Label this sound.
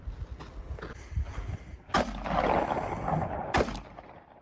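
gunshot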